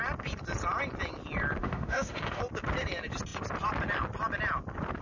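Strong wind buffeting the microphone: a heavy, gusting low rumble that largely drowns out a man's voice.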